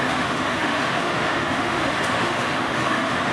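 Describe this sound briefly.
Twin-shaft industrial shredder running steadily.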